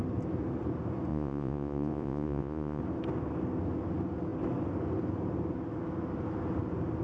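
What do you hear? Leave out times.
Steady engine hum and tyre-on-road noise inside the cabin of a car cruising at motorway speed.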